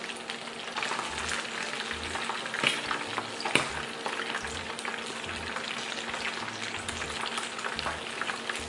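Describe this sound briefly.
Battered squid deep-frying in a wok of hot oil: a steady dense crackle and sizzle of the oil.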